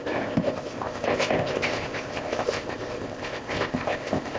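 Goats moving about in a crowded pen, hooves shuffling and knocking on the floor, with a sharper knock about a second in.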